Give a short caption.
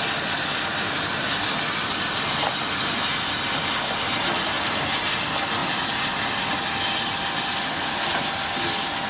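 Steam locomotive 34027 'Taw Valley', a Bulleid West Country-class 4-6-2, hissing steam steadily and loudly.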